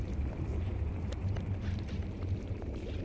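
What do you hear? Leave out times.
Ambient sound-design drone.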